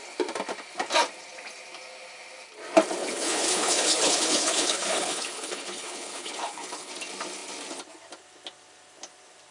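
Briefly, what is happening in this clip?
Rinse water sloshing inside a motorcycle fuel tank and pouring out of it into a utility sink as the tank is tipped and drained.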